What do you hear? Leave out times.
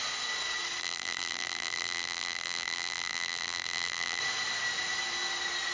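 E-flite Blade CX3 Huey, a small electric coaxial RC helicopter, in flight: its motors and rotors give a steady high-pitched whine that wavers slightly in pitch as it manoeuvres.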